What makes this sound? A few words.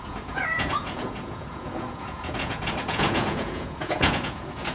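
cat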